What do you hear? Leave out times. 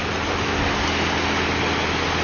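Small waves washing on the shore as a steady rushing noise, with a steady low engine drone underneath.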